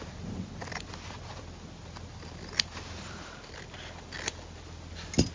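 Scissors cutting through fabric: a few quiet, separate snips spread out, trimming a narrow border around a patchwork tag.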